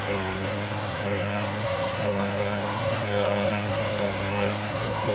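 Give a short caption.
New Holland 3630 tractor's three-cylinder diesel engine working hard under load, pulling a tillage implement through hard, dry soil. The engine note dips and recovers a couple of times, with a wavering high whine over it.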